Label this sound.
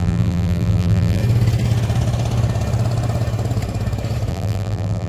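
vehicle engine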